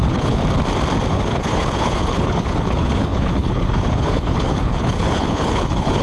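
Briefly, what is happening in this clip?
Steady wind noise on the microphone while a BMW K75 motorcycle cruises, with its inline-three engine and tyres running underneath.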